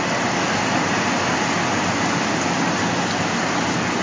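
Steady, even hiss of background room noise, with no distinct handling sounds.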